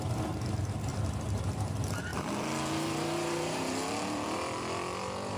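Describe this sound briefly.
Two drag-racing cars, one of them a Mazda Miata, idling with a low rumble at the starting line.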